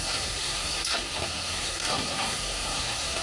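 Cassava dough balls deep-frying in a pot of hot oil: a steady sizzle with scattered pops and crackles, and a light tap near the end.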